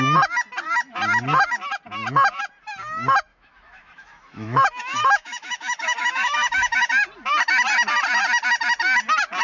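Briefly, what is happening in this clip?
A flock of Canada geese honking, many birds calling over one another.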